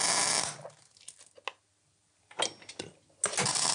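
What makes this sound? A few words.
welder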